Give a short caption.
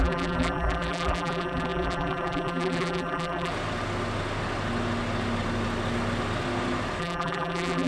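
Scania R650's 16-litre V8 diesel running at a steady raised speed to drive the Copma 1150 loader crane's hydraulics while the crane lifts a heavy container module.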